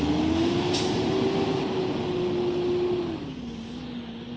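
Automated side-loader garbage truck's engine pulling away. Its pitch rises and holds, then drops back about three seconds in, with a faint high whine above it.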